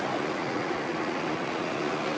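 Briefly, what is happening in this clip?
Fire trucks' diesel engines running steadily at a fire scene, a dense even mechanical noise with a faint steady hum underneath.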